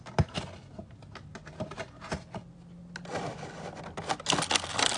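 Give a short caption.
A Funko Pop vinyl figure is unboxed: the cardboard window box and its clear plastic insert rustle, crinkle and click as they are handled. The clicks come in dense runs.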